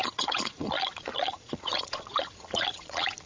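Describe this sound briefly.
Hot tea poured from a teapot into a china cup, with quick clinks and taps of cup and saucer.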